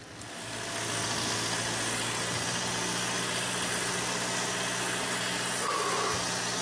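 Steady low engine hum over a hiss, coming up about half a second in; a brief voice-like sound about five and a half seconds in.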